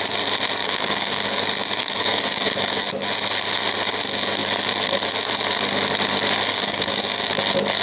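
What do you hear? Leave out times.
Budget transformer stick welder burning a 2.5 mm electrode at close to maximum current.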